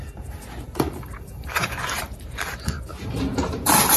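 Handling noises on a kitchen counter: a sharp knock at the start and another about a second in, then crinkling of stiff butcher paper, loudest near the end as a hand reaches onto it.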